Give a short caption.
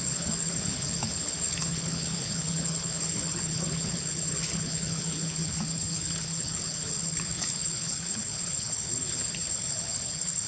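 A steady, high-pitched insect chorus buzzing without a break, with a constant ringing tone over a lower hiss.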